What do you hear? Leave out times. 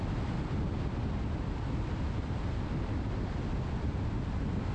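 Steady rushing noise of a car driving on wet, rain-soaked roads: tyre hiss and wind, heaviest at the low end, with no distinct knocks or tones.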